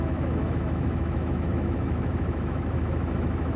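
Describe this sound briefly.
A 1999 NovaBus RTS transit bus's Cummins ISC diesel engine, heard from inside the bus, running steadily with an even low hum and no revving.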